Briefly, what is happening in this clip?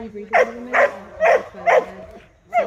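Young Airedale terrier barking repeatedly at a helper's bite pillow during bite-work training, about fifteen sharp barks in uneven bursts with short pauses between them.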